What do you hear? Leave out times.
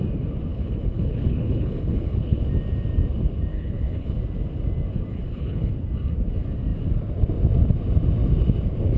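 Wind rushing and buffeting over the camera microphone of a paraglider in flight, a steady low rumble with gusty peaks. A few faint short high beeps come and go through it.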